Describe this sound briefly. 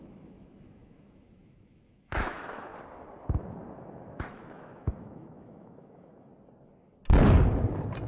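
Gunfire.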